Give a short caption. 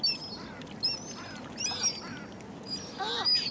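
Flock of birds, gulls among them, calling with many short, sharp cries, single and in quick clusters, some overlapping, over a steady low background hum.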